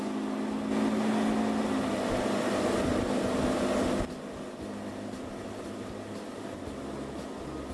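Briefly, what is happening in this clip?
Evinrude E-Tech 150 two-stroke outboard motor running at speed with the boat up on plane: a steady engine hum with rushing water and wind.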